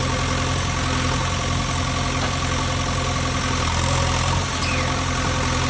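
Steady engine idling sound, a low even hum that rises slightly in level about four seconds in.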